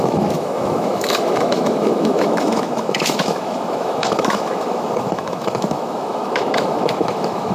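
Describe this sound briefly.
Skateboard wheels rolling over concrete pavement: a continuous rough rumble, with frequent sharp clacks as the wheels cross seams and cracks in the slabs.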